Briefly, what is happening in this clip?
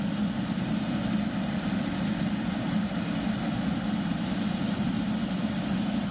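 Boeing 777-300ER's twin GE90 jet engines running steadily: a constant deep rumble and whine at an even level.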